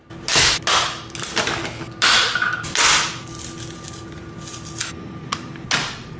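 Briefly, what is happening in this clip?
Plastic cyberdeck case being pried apart with a metal scraper: a long run of sharp cracks and snaps as the plastic breaks.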